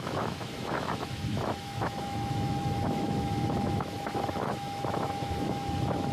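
Wind buffeting the microphone aboard a moving ferry: a gusty low rumble with repeated short flares, and a thin steady whine underneath.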